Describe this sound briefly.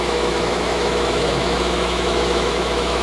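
Northfield Uni-Point radial arm saw running steadily.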